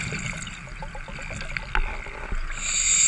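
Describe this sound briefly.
Open-circuit scuba regulator breathing heard underwater.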